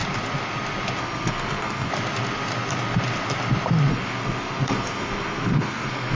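Typing on a computer keyboard: a run of light key clicks, then one sharper, louder key stroke about four and a half seconds in as the command is entered. A faint steady hum lies underneath.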